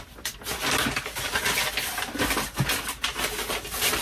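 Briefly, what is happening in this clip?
Sheets of newspaper rustling and crinkling in irregular bursts with sharp crackles as they are pulled apart, folded and pressed into place.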